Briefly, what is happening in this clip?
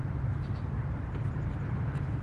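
Diesel engines of a river towboat pushing barges: a steady low drone that slowly grows louder.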